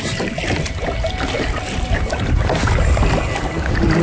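Small waves lapping and splashing against a plastic kayak hull in irregular little slaps and taps, with wind rumbling on the microphone.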